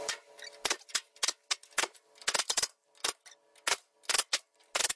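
A series of short, sharp clicks or taps at an irregular pace, about two or three a second, some in quick pairs and clusters.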